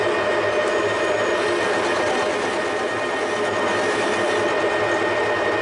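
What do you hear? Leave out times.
A metal lathe cutting a taper, with a cordless drill power-feeding the top slide: a steady motor whine over the noise of the cut.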